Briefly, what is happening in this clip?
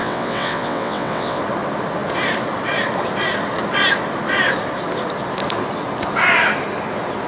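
Crow cawing.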